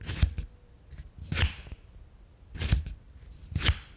Sound effects > Objects / House appliances
250726 - Vacuum cleaner - Philips PowerPro 7000 series - Opening and closing handle valve
7000, aspirateur, cleaner, FR-AV2, Hypercardioid, MKE-600, MKE600, Powerpro, Powerpro-7000-series, Sennheiser, Shotgun-mic, Shotgun-microphone, Single-mic-mono, Tascam, Vacum, vacuum, vacuum-cleaner